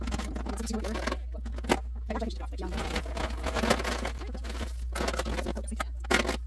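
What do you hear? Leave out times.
Low, indistinct talk between two people, with light rustling and knocks of toys and bags being handled and sorted.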